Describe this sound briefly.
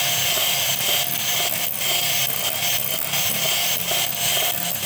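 Electric hand mixer running steadily, its beaters whipping instant coffee, sugar and ice water into a thick, foamy coffee cream, with a motor whine and light clicks.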